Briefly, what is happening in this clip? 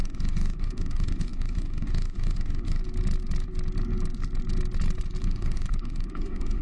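Wind and road rumble on the microphone of a camera mounted on a moving bicycle, with frequent small knocks and rattles and a steady low hum underneath.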